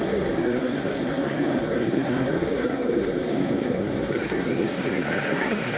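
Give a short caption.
Small butane gas torch hissing steadily as its flame heats a brass joint to flow the solder.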